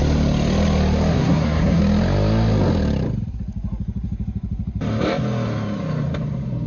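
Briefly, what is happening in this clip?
Side-by-side UTV engine revving in repeated bursts, its pitch climbing and dropping away, as it works through deep ruts of snow and wet sand.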